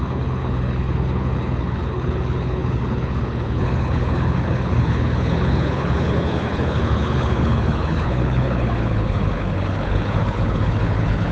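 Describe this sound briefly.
Farm tractor diesel engines running under load while working wet paddy mud. A steady engine note with churning noise grows slowly louder and shifts pitch a couple of times as the footage moves between tractors.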